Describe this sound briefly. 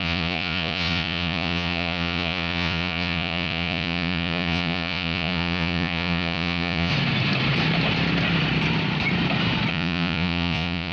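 Passenger coaches of the Awam Express rolling past at close range: a loud, steady rumble and clatter of steel wheels on the rails.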